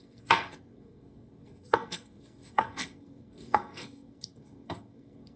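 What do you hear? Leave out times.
Knife slicing a cored pineapple: about eight sharp cuts at uneven gaps.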